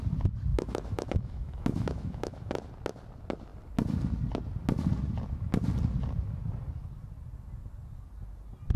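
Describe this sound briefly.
Aerial firework shells bursting one after another, each a sharp report with a low rumble trailing between them.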